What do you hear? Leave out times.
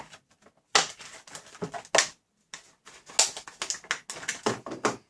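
Clear plastic blister packaging crackling and clicking as it is pried and pulled open by hand, in an irregular run of sharp crinkles with short pauses.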